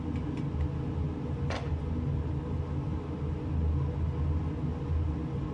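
Steady low mechanical hum throughout, with a few light ticks early and one sharp tap about one and a half seconds in, as a tomato paste sachet and wooden spoon are worked against a stainless-steel pot.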